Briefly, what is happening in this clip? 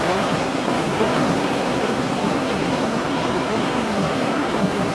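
Heavy hurricane rain and wind, a steady dense rush of noise with no breaks.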